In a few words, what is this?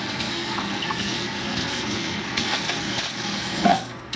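water tap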